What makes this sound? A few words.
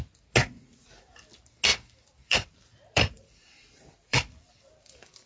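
pickaxe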